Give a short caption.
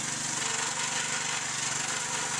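Small engine of a ride-on backyard-scale diesel-outline locomotive running steadily under load as it pushes through snow.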